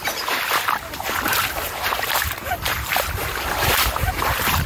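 Water sloshing in short irregular splashes, with wind buffeting the microphone in gusts that grow heavier near the end.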